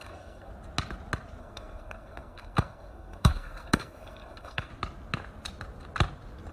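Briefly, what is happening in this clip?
A football being kicked repeatedly on a paved surface.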